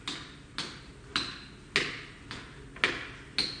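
Feet tapping down on a gym floor in a crab-position switch-hips drill: a steady run of light thuds, about two a second.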